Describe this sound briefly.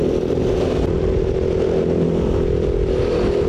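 Yamaha NMAX 155 scooter's single-cylinder engine running steadily at cruising speed through its stock exhaust, its note wavering slightly up and down with the throttle.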